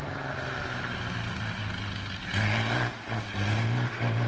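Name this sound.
racing car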